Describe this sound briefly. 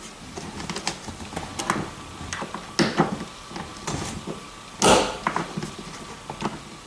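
Mounting bolts being turned in by hand and a plastic eyeglass holder being worked into a car headliner's grab-handle recess.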